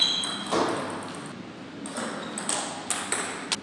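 Table tennis rally: the ball clicking off the bats and bouncing on the table, a string of sharp pings. The hits come quicker in the second half.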